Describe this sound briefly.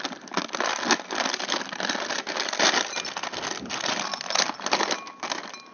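Plastic snack packets crinkling and tearing as they are opened by hand, in two long spells of dense rustling.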